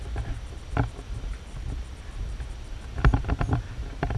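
Handling noise from a camera carried on foot: a steady low rumble with scattered light clicks and taps, several coming close together a little past halfway and again near the end.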